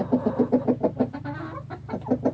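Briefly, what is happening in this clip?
Domestic chickens clucking in a coop: a run of short, repeated calls that start and stop throughout, over many sharp ticks and taps and a steady low hum.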